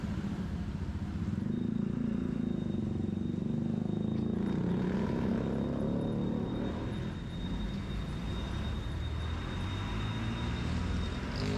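Street traffic rumbling, with one motor vehicle's engine passing close by: loudest for a few seconds after the start, then dropping in pitch and fading back into the traffic.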